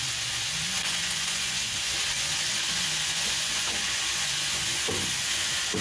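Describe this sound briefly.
Sliced peppers, courgette and onions sizzling in hot oil in a nonstick frying pan while being stirred and turned with a silicone spatula, with a few light clicks of the spatula against the pan.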